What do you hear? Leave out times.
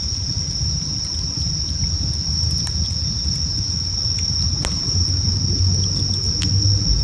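Crickets singing in a steady high trill, with a few sharp pops and crackles from a burning wood campfire.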